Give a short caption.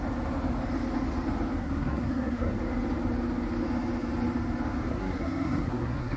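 A steady low mechanical hum from running machinery, with no breaks.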